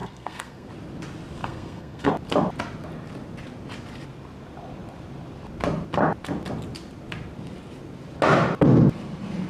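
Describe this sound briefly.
Kitchen handling sounds: a glass bowl and a spatula knocking and scraping on a wooden board, a few scattered knocks and thuds.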